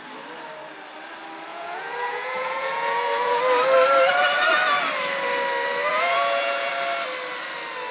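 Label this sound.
RC boat motor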